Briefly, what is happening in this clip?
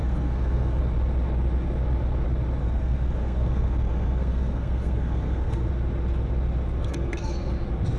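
Inside a semi-truck's cab.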